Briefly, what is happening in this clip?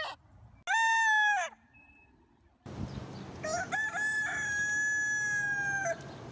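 Roosters crowing one after another, about eight crows in a row, each a drawn-out pitched call that rises, holds and falls away. The background changes abruptly between some crows, as if separate recordings were strung together.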